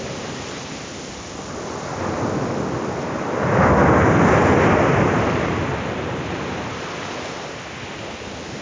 Field recording of waves breaking on Felixstowe Beach in Suffolk, England. Recorded using a mono shotgun mic, external pre-amp and Zoom H4. Recorded close to the water to try and capture the spray from the waves. Wind shield was used but a little bit of wind exists on the recording with a HPF used to minimise rumble. A little bit of stereo reverb has been added to give a bit of width to the mono recording.